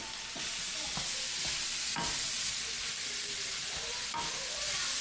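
Brussels sprouts sizzling in a stainless steel skillet as they are stirred and turned with a wooden spatula. There is a steady frying hiss, with two sharp knocks of the spatula against the pan, about one and a half seconds in and again near the end.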